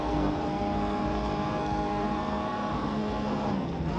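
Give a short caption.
Skoda Favorit Group A rally car's four-cylinder engine running hard at high revs, heard from inside the cabin over road noise.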